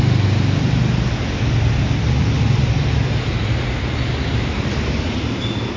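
Steady low background rumble, with a short high beep just before the end.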